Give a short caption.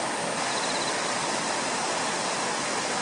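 Water pouring over a weir: a steady, even rush.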